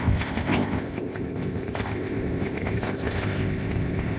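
Hand mixing marinated chicken pieces inside a plastic bag, with soft, irregular rustling and handling noises, over a steady high insect drone.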